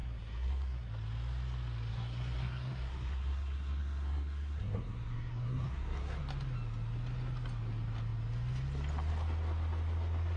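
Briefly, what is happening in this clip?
Jeep engine running off-road, its pitch dipping and rising with the throttle.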